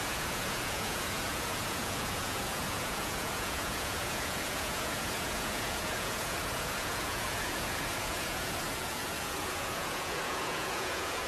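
Deliberately distorted, extremely loud "earrape"-style edited audio: a steady wall of harsh, static-like noise filling the whole frequency range, clipped near full volume.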